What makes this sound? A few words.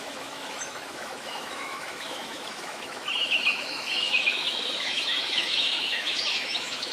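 bird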